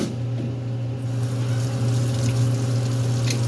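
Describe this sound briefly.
Steady low machine hum.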